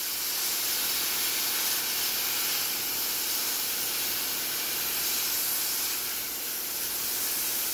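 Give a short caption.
Eastwood Versa Cut 60 amp plasma cutter cutting through a rusty steel truck frame: a steady, loud hiss of air and arc without a break.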